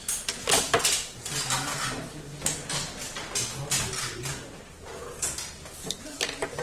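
Plastic set squares and a straightedge being shifted and set down on a drawing board, a string of light knocks and clicks, with pencil strokes on paper between them.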